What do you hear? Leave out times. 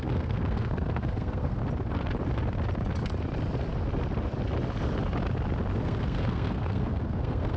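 Kawasaki Versys 650's parallel-twin engine running steadily under way, with heavy wind noise buffeting the microphone.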